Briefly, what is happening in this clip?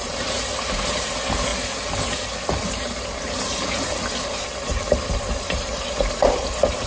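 Chopped tomatoes and onions sizzling gently in oil in a pot.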